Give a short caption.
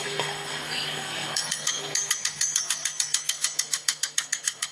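Metal chisel tapped into a stone tablet, cutting carved lettering.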